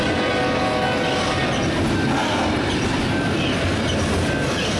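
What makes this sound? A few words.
freight train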